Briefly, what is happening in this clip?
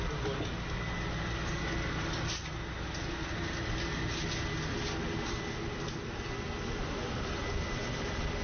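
Loud city street-stall ambience with no speech.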